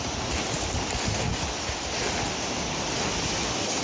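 Footsteps on a gravel path: a few soft, irregular crunches over a steady outdoor background hiss.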